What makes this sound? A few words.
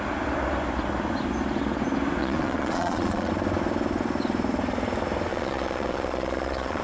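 helicopter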